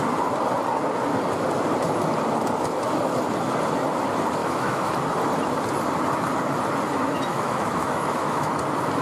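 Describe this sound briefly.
Miniature railway carriages rolling along the track with a steady rumble and clatter.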